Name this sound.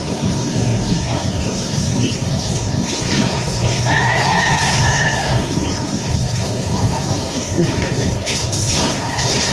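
rooster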